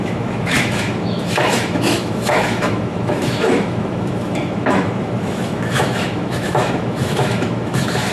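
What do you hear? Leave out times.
Knife slicing a green bell pepper on a cutting board.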